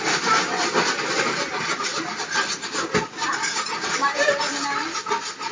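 Busy kitchen chatter of several people talking over one another, mixed with rapid scraping and clicking of metal bowls and utensils being worked at the counter, with one sharper knock about three seconds in.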